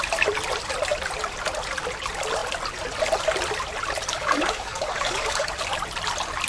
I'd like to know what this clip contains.
Brook (small stream) running noisily through a cleft. Recorded on Zoom H2 in the south of sweden.